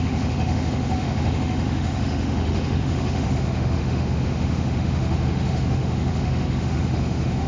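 A passenger boat's engine running steadily at an even pitch, with no change in speed.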